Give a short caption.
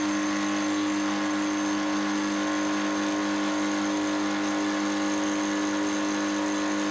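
Drill press converted to a mill, running steadily with a constant hum while its indexable carbide-insert end mill cuts a hardened steel lathe tool holder.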